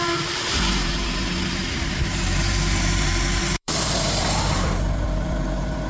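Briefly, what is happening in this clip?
A CNC router spindle milling 6061 aluminium plate with an end mill, giving a steady pitched cutting tone over the hiss of an air-blast or mist-coolant nozzle.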